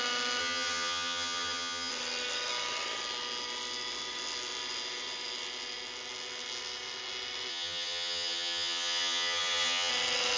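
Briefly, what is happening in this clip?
Align T-Rex 600 nitro RC helicopter in forward flight: its OS 55 two-stroke glow engine and rotor give a steady high whine. The whine swells and fades and bends in pitch as the model passes back and forth.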